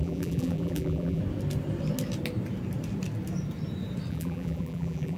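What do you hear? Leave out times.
Two kittens eating dry kibble from a plate: scattered, irregular small crunches and clicks as they chew, over a low steady background rumble.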